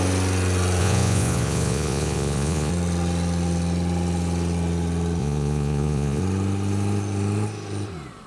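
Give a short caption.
Mitsubishi Pajero's engine under heavy load, held at steady revs as it climbs a soft sand hill.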